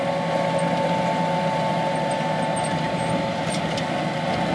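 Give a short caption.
John Deere 8370RT track tractor and its 24-row 1775NT planter running steadily while planting.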